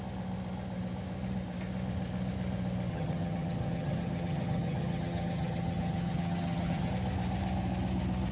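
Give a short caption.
Hot-rod car engine running steadily at low revs while the car creeps along at walking pace, a deep, even note throughout.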